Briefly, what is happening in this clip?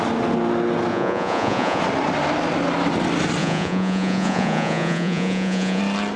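Jaguar E-type race car's straight-six engine under hard acceleration, its note rising through each gear with short breaks at the upshifts and falling back on lifts and downshifts as the car laps.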